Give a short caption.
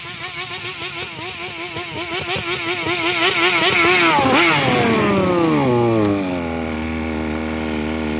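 Two-stroke snowmobile engines, one a Ski-Doo close by, rising and falling in pitch as the sleds manoeuvre.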